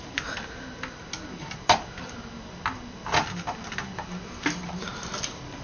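A few light clicks and taps from a CPU cooler and motherboard being handled as the cooler's mounting screws are set into the board's holes, the sharpest about two seconds in, over a steady low hum.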